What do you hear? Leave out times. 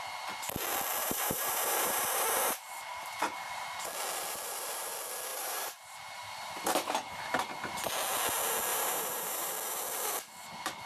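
MIG welding with a Vulcan 215 welder on 3/16" mild steel.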